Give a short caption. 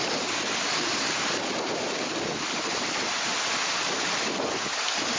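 Steady rushing of a mountain stream's water flowing over rocks, loud and unbroken.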